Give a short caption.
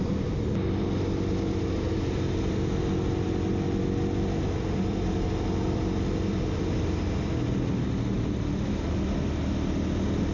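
Motorcycle engine pulling hard.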